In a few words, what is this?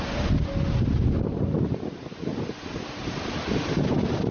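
wind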